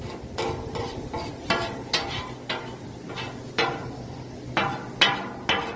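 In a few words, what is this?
ladle on griddle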